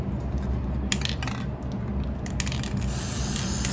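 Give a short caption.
Trigger-nozzle aerosol can of Rust-Oleum Universal metallic spray paint hissing as it sprays in long bursts.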